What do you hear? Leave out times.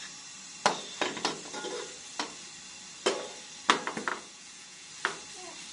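Metal teapot being washed with a knitted dish scrubber: scattered clanks and knocks of the pot and its lid against each other and the tray, a dozen or so at irregular intervals.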